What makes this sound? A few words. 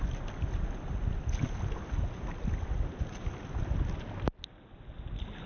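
river water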